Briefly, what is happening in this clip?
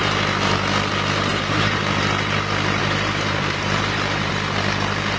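Zetor Crystal 8011 tractor's diesel engine running steadily under load while pulling a plough, fading gradually as the tractor draws away.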